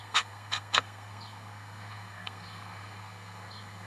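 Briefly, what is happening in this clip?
Fendt 930 tractor pulling a Krone ZX470 loader wagon through a field, a steady low drone from across the field.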